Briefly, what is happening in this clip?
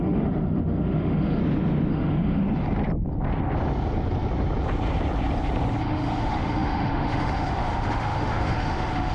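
Royal Enfield Himalayan's single-cylinder engine running at a steady pace while riding, loud and even throughout.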